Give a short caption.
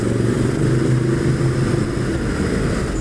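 Ducati Multistrada's twin-cylinder engine running at a steady pace on the move.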